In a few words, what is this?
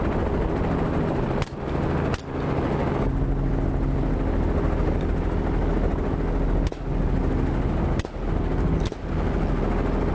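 rifle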